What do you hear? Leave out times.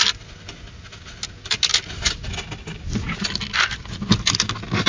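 Steel strings of a 12-string acoustic guitar being handled and pulled through the bridge: scattered light clicks and rattles.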